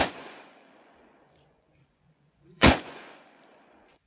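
Two gunshots about two and a half seconds apart, each sharp report followed by an echoing tail, fired in a shooting test of armored police-car door glass.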